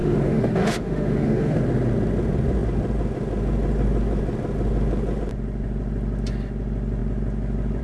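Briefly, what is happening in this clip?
2024 Ford Mustang Dark Horse 5.0-litre V8 heard at its quad exhaust tips.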